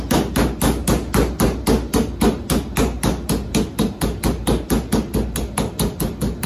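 Metal meat mallet pounding chicken breasts through plastic wrap on a plastic cutting board: a quick, even run of light blows, about five a second, flattening the cutlets thin. The blows grow a little softer toward the end.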